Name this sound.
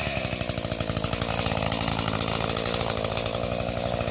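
chainsaw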